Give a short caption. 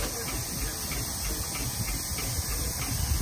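Steady hiss of steam from a line of steam traction engines and steam road rollers standing under steam, with a low rumble underneath.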